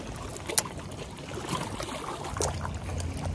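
Small waves lapping and splashing against shoreline rocks, with wind buffeting the microphone as a low rumble that grows heavier about two-thirds of the way through. Two sharp clicks cut through, about a second in and near the end.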